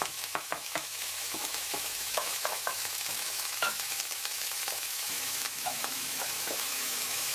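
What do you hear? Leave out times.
Chopped onions sizzling in hot oil in a nonstick frying pan, with a steady hiss and frequent short clicks and scrapes of a wooden spatula stirring them.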